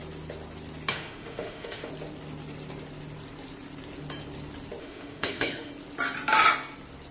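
Chicken and potatoes sizzling in a kadai as a metal spatula stirs and scrapes against the pan, with a few light clicks and then louder scraping strokes near the end. The masala and meat are being dry-fried (kosha) in their own juices, with no water added.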